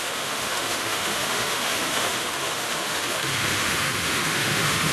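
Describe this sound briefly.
Heavy rain pouring onto a wet paved road and trees, a dense steady hiss of falling water.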